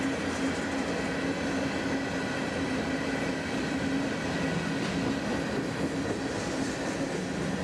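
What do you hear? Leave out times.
Covered hopper cars of a long freight train rolling steadily past, with wheels clacking over rail joints and a steady low hum from the running gear.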